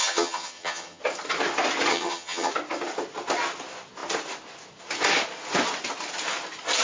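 Irregular clicks and knocks of objects being handled, with a sharp, louder knock about five seconds in and another near the end.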